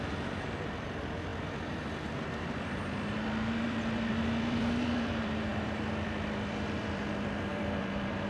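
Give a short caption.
Lure-coursing machine's motor hauling the lure line.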